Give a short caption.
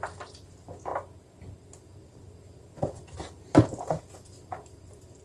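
Soft, irregular pats and rustles of sliced onion, fennel and artichoke hearts dropping from a plastic container onto focaccia dough and being spread by hand.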